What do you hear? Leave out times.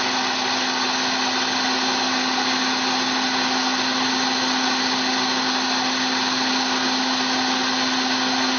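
Tool post grinder running, its wheel finish-grinding the R8 taper of a steel arbor on a light pass of about a thousandth of an inch. It is a loud, steady hum with a faint high whine that starts abruptly.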